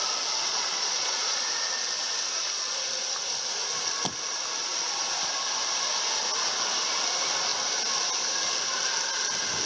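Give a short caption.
Steady hiss of splash-pad water jets spraying and spattering onto the wet floor.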